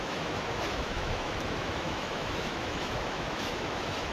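A steady rushing hiss with a few faint ticks.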